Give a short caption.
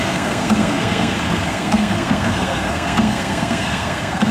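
LNER N7 0-6-2 tank engine moving off slowly with its cylinder drain cocks open.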